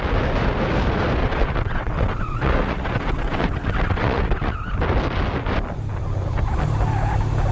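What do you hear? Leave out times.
Kawasaki GPz250 Belt Drive's parallel-twin engine running under way, largely covered by wind rushing over the microphone.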